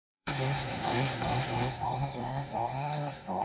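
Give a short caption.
Two-stroke chainsaw revving up and down again and again in short bursts as it cuts up a storm-felled tree. The sound drops out abruptly a few times.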